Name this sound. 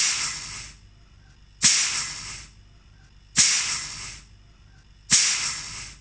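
hiss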